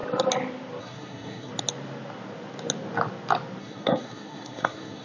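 Computer mouse clicking: a scatter of quiet, sharp clicks, several in quick pairs, spread over the few seconds with softer taps in between.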